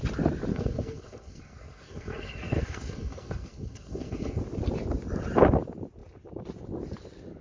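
Phone microphone rubbing and bumping against a quilted jacket while someone climbs down a tractor's metal cab steps, with a louder thump about five and a half seconds in.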